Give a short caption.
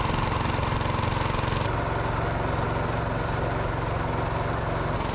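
Small boat engine running steadily under way at constant speed, in several joined clips.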